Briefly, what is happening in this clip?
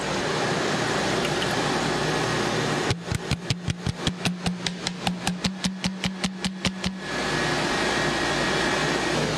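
Steady machine noise throughout.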